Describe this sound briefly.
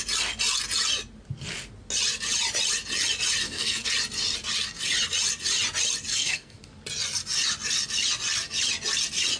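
Steel machete blade being sharpened by hand on a wet stone: fast back-and-forth scraping strokes, broken by three brief pauses.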